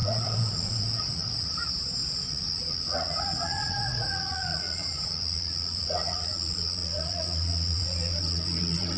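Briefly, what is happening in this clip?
Steady high-pitched insect drone.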